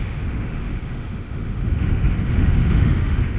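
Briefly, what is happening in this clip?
Wind buffeting the microphone over small waves breaking and washing up a sandy beach.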